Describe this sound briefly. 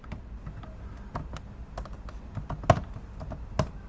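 Irregular keystrokes on a computer keyboard typing a terminal command.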